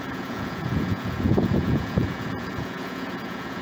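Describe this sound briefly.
Travel lift engine idling steadily. A few low thumps break in.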